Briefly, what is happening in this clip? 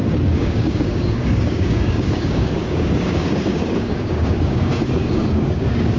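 Double-stack container cars of a freight train rolling past close by: a loud, steady rumble of steel wheels on the rails with a running clatter.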